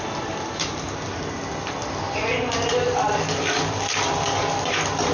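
Onion, garlic and dried red chillies sizzling steadily in hot oil in a kadhai, frying for a tadka. From about halfway, a spatula stirs and scrapes against the pan, with several sharp clicks.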